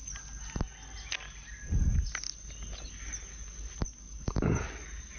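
Steady high-pitched drone of insects, with a few sharp clicks and two dull thumps about one and a half and four and a half seconds in.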